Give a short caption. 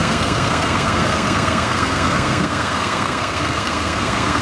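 Diesel farm tractor engines running steadily under load while pulling mounted ploughs through stubble.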